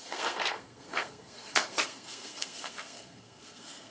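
Paper rustling and crinkling as sheets are handled on a table, in a string of short scrapes with two sharp ticks about one and a half seconds in.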